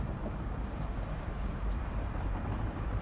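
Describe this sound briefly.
Street traffic.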